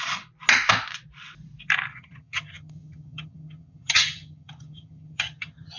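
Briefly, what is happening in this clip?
Small neodymium magnetic balls clicking and snapping together at irregular intervals, some in quick rattling clusters, as they are handled and stacked. A steady low hum runs underneath.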